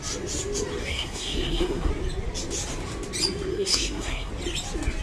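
Domestic pigeons cooing in low, repeated, wavering coos, with high chirps over them.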